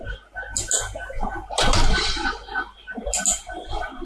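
Computer keyboard keystrokes and clicks while a spreadsheet formula is edited: a few separate short clusters of taps, one slightly longer run about two seconds in.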